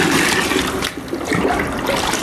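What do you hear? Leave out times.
Water mixed with liquid seaweed fertilizer being stirred in a plastic bucket with a plastic mug: sloshing and splashing, with three louder spells of pouring as the mug is lifted and tipped back in.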